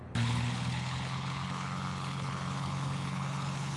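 Cessna 182's piston engine and propeller running, a loud, steady drone with a strong low hum. It cuts in abruptly about a third of a second in, replacing a fainter engine sound.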